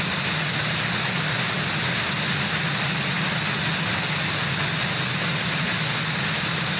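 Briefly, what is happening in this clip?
Brooks Falls, a low river waterfall, pouring steadily into the rapids below: an even, unbroken rush of water.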